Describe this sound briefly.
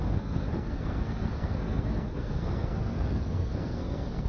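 Heavy wind rush over the microphone on a motorcycle at road speed, with the Yamaha R3's parallel-twin engine running underneath.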